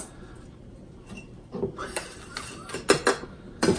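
A few light clicks and knocks of a small plastic scoop and crushed ice against a bowl and glass as the ice is scooped into the glass, starting about two seconds in.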